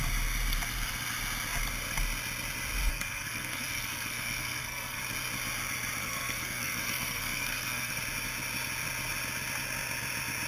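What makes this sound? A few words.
helicopter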